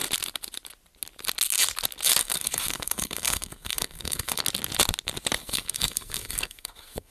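Clear plastic sticker packet crinkling and crackling as paper stickers are handled and pulled out of it. The crinkles come in quick, irregular bursts and are loudest about one and a half seconds in.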